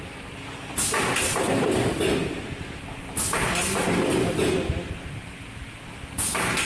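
Semi-automatic pneumatic cardboard box packing machine cycling: a sudden burst of mechanical clatter and air noise, each about a second long, comes three times, every two to three seconds, over a steady background hum.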